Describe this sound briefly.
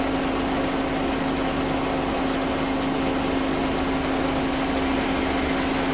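Scania L94UB bus engine idling steadily, heard from inside the passenger saloon as an even, unchanging hum.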